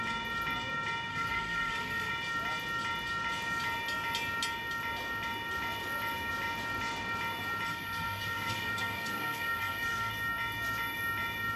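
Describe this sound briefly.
A slow freight train of autorack and double-stack cars rolling past a grade crossing, with a steady low rumble and an occasional clank from the wheels. Over it the crossing signal's bell rings on and on.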